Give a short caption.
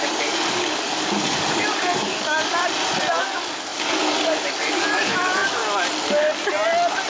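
Large fountain jet spraying and falling back into its basin: a steady rush of water. People's voices talk on and off over it.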